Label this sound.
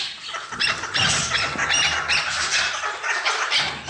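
chukar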